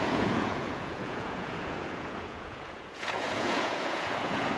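Small waves washing in over a pebble beach, with wind on the microphone. About three seconds in, a sudden rush of splashing as a wet cast net is hauled up out of the shallows with water pouring off it.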